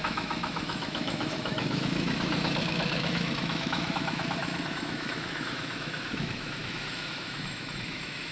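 A small engine running with a fast, even pulse, growing louder about one and a half seconds in and then slowly fading toward the end.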